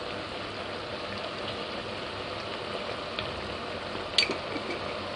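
Chopped onion frying in ghee and oil in a pot: a steady bubbling sizzle. One sharp click about four seconds in.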